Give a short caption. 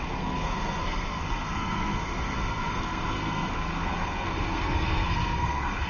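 Go-kart heard from on board while lapping a track: a whine that rises and falls in pitch with speed through the corners, over a steady low rumble.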